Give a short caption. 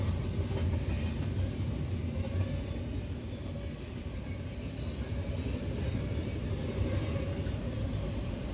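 Double-stack container freight train rolling past, a steady heavy rumble of wheels on the rails.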